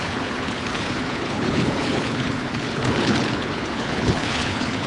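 Steady rain falling, an even hiss that swells slightly about three seconds in.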